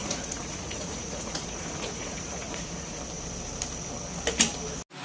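Beef and broccoli simmering in broth in a nonstick pan: a steady bubbling hiss with a few small pops. It cuts off suddenly near the end.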